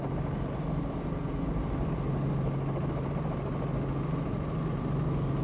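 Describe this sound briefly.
Robinson R44 Astro helicopter's six-cylinder Lycoming piston engine and rotor running, heard from inside the cabin: a loud, steady low hum over a dense wash of rotor and engine noise.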